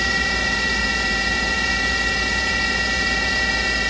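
Spindle of a 2006 Fadal VMC 8030 HT CNC vertical machining center running steadily at 2000 rpm just after spinning up. It gives a steady, high whine of several tones with a low hum beneath.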